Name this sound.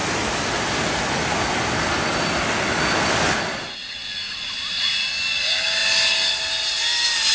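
jet airliner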